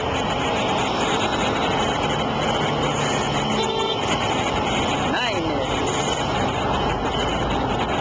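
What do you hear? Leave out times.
Loud, steady road traffic noise.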